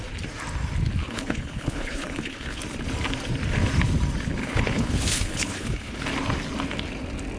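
Mountain bike riding down a dirt forest trail: wind buffeting the microphone as a low rumble, tyres rolling over dirt and roots, and the bike rattling with scattered clicks and knocks, with a brief scraping hiss a little past halfway.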